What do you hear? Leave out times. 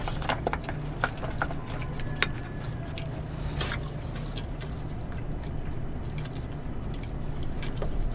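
Eating sounds: scattered light clicks of chopsticks against plastic takeout containers and a bowl, with chewing, over a steady low hum.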